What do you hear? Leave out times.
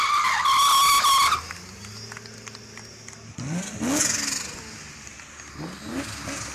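Rally cars accelerating hard away one after another, engines revving up and dropping through gear changes.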